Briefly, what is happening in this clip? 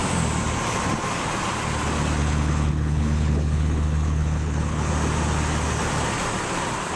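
A 2007 Dodge Cummins 5.9 L 24-valve diesel, straight-piped through a 4-inch exhaust with the silencer ring removed and breathing through a K&N intake, droning while driving, heard from inside the cab.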